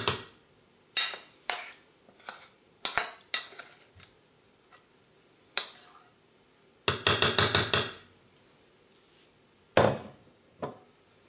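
Metal spoon scraping and tapping pasta off a ceramic plate into a stainless-steel food jar, in bursts of rapid clinks, then two duller knocks near the end.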